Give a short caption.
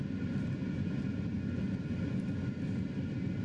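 Boeing 767's twin jet engines at takeoff thrust, heard from inside the cabin during the takeoff roll and initial climb: a loud, steady roar with a high whine above it.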